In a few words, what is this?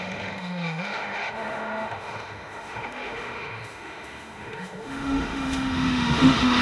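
rally car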